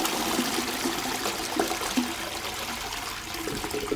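Toilet flushing: a steady rush of running water that eases slightly toward the end.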